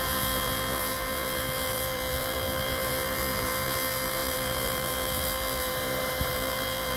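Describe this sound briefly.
Radio-controlled scale model Sikorsky S-76 helicopter in low hover and slow flight: a steady high-pitched whine from its drive and rotors over the rush of the blades.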